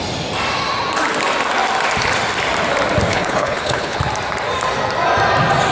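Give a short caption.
Basketball bouncing on a hardwood gym floor, the strikes echoing in a large hall.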